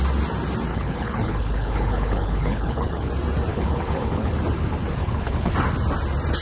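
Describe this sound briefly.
Shantui bulldozer's diesel engine running steadily under load.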